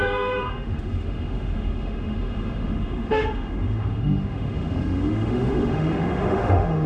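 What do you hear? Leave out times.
Busy city street traffic.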